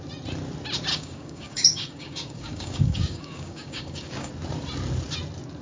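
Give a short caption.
Zebra finches fluttering their wings and giving scattered short calls and chirps.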